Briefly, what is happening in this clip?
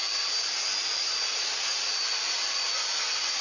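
FEIN GRIT GHB 15-50 pipe belt grinder running with its abrasive belt grinding steel pipe: a steady high whine that wavers slightly in pitch, over a continuous hiss of belt on metal.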